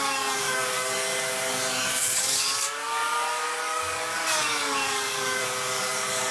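Electric hand planer running along the corners of a mahogany blank, knocking them off. The motor whines steadily, with a louder hiss of cutting about two seconds in and again past four seconds.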